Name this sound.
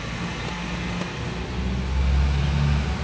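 vehicle engine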